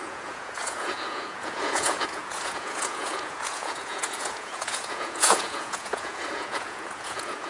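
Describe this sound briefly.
Footsteps of someone walking over grass and a path scattered with fallen leaves, an irregular run of soft steps with a few sharper ticks standing out.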